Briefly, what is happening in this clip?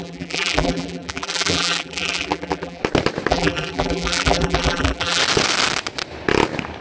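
Bright Star 'Traffic Jam' (BS8041) firework going off.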